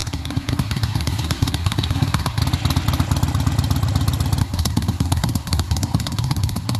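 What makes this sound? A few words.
motorcycle engine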